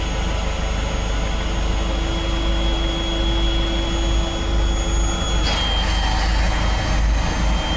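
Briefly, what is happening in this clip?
Electric air pump running steadily with a high motor whine as it inflates an inflatable boat's tube.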